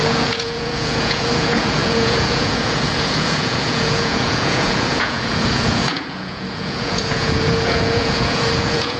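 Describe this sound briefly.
CAT 336F long-front demolition excavator running steadily.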